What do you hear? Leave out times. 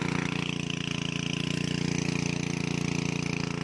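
Small engine driving a water pump, running steadily with a constant, even drone.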